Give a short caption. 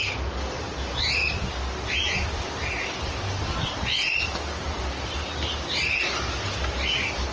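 A small bird chirping.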